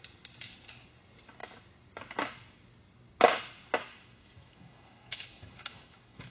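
A torque wrench and socket working the fasteners of an Aerovee engine short block, set to 15 foot-pounds: a few separate sharp metallic clicks, the loudest about three and a half seconds in.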